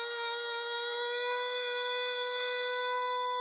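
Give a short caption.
Handheld rotary tool spinning a small sanding/polishing bit against the gun's body to smooth a rough cut: a steady high whine.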